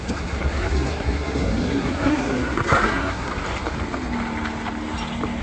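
Jeep Wrangler engine running at low revs while crawling slowly up a rock slab, its pitch shifting slightly with the throttle. There is a brief louder rush of noise about halfway in.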